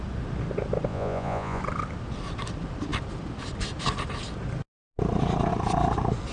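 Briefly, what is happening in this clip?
Domestic cat purring steadily while kneading another cat.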